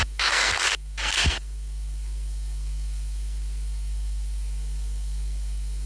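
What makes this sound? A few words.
mains hum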